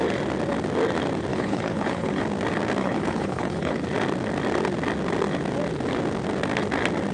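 Several racing ATV engines running together, idling and being blipped, with some wind noise on the microphone.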